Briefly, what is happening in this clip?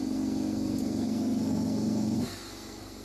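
A motor running with a steady hum that grows louder.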